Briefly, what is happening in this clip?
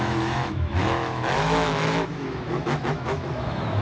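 Monster truck's supercharged V8 revving hard.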